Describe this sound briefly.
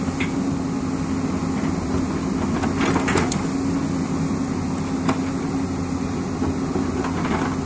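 Hyundai crawler excavator's diesel engine running steadily under load as it digs into a hillside. Scattered knocks and clatters come as the bucket cuts into earth and stones, and soil falls.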